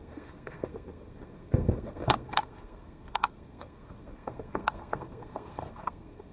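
Handling noise of an HP ProBook 450 G2 laptop's plastic case: a knock about one and a half seconds in as it is turned over and set down on the desk, then scattered clicks and taps as hands press on the keyboard and palm rest.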